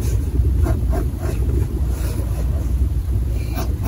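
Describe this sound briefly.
Ink pen tip scratching across sketchbook paper in short, quick strokes.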